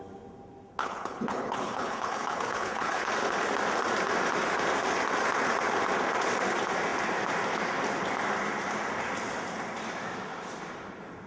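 A grand piano's final chord dies away, then audience applause breaks out about half a second in, with sharp claps from someone close by standing out, and fades away near the end.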